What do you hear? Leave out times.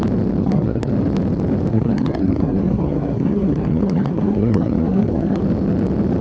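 Boeing 737-800's CFM56 turbofan engines at takeoff power, heard from inside the cabin as a loud, steady roar while the airliner accelerates down the runway. Scattered faint clicks run through it.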